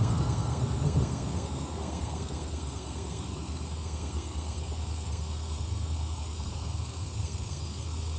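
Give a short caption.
Steady high-pitched chorus of insects, which the listeners take for crickets rather than cicadas.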